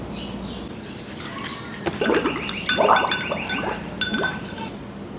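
Gurgling and bubbling through a drinking straw in a glass of ice water. It starts about a second in, goes on as a run of short rising gurgles, and stops about a second before the end.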